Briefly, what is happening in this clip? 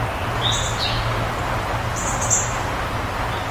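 Outdoor background with birds giving scattered short high chirps and a few quick falling whistles, over a steady hiss and a low hum.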